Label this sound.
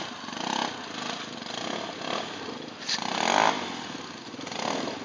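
motorcycle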